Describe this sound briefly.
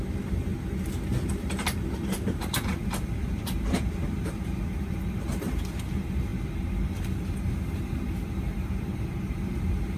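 Cabin noise of a Boeing 737-800 taxiing, its CFM56 turbofan engines running at low taxi power: a steady low rumble and hum, with a few short clicks scattered through it.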